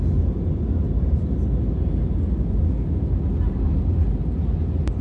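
Steady low rumble of a jet airliner cabin in flight, engine and airflow noise heard from a window seat, with a single sharp click near the end.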